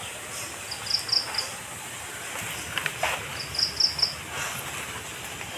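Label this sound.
chirping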